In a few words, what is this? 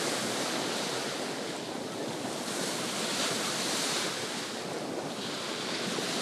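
ocean waves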